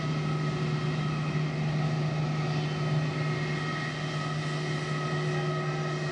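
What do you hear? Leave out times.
Airbus A320-232's two IAE V2500 turbofans at taxi power: a steady jet whine over a low hum.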